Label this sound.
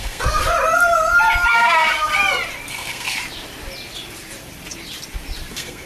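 rooster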